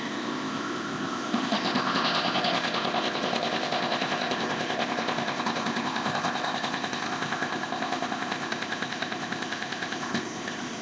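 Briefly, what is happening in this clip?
Jackhammer hammering with rapid, even blows.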